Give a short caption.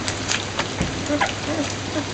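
Labrador puppies lapping and smacking at soft weaning mush in a shallow metal dish at their first solid feed.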